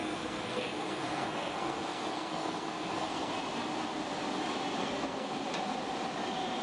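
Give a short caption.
Steady machine hum of escalators in an underground railway station.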